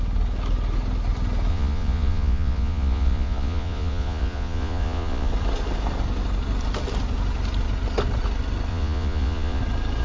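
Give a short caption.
BMW R 1250 GS boxer-twin engine running steadily at low revs as the bike rides down a steep track of loose stones, with a few sharp knocks along the way.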